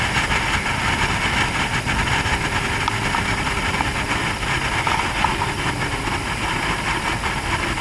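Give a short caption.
Speedboat under way, its engine running steadily at speed with the rush of water on the hull, heard from inside the enclosed cabin.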